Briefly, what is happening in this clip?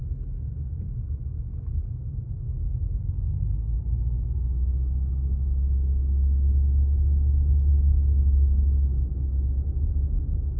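A car's engine and road noise heard from inside the cabin while driving slowly: a steady low rumble that swells for stretches and eases between them.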